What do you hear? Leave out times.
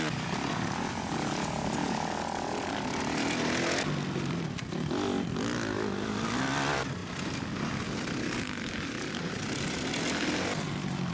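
Motocross dirt bike engines revving hard through a corner. The engine note climbs, drops at each shift or roll-off, and climbs again, over and over as several bikes pass in turn.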